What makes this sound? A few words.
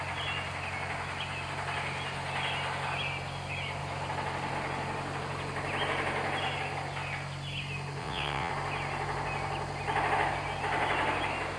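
concrete mixer truck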